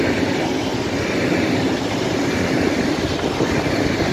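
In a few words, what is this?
train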